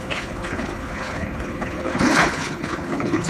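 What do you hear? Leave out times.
Hydraulic scrap-handling machinery (excavator with a grapple and a scrap-metal container shear) running with a steady hum, broken by loud clanks and crashes as scrap metal is dropped into the shear's hopper.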